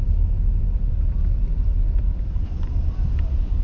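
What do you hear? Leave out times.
Steady low rumble of a vehicle's engine and tyres on the road, heard from inside the cabin while driving through city traffic.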